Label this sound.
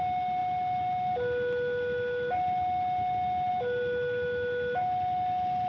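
level crossing alarm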